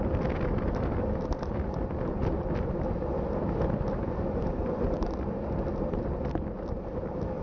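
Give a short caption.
Wind buffeting the microphone of a camera riding on a racing bicycle, mixed with tyre and road rumble. A steady hum holds one pitch underneath, with scattered small clicks.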